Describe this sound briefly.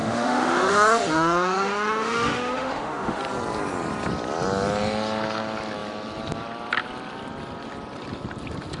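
Engine of a motor vehicle going past.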